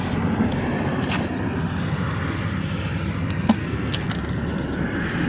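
A steady low engine drone, with a few faint clicks over it.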